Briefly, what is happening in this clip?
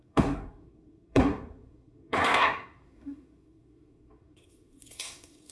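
Hardness-tester pick (Mohs 8 tip) struck down on a Corning-made tempered-glass screen protector on a phone.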